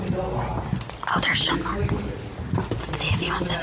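Hushed whispering, in short breathy bursts.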